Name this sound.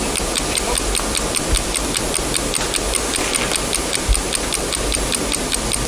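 clock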